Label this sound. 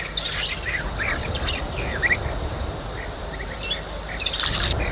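animal calls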